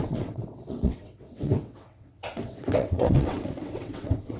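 Scattered rustling and light knocks of someone moving about at a desk and handling things as a parcel is fetched. The noise is busiest and loudest a little past the middle.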